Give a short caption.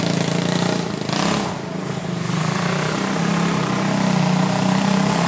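Kawasaki Bayou ATV's single-cylinder engine running as the quad is ridden around.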